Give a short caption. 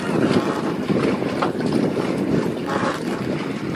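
Steady low rumble of a boat on the river, with wind buffeting the microphone.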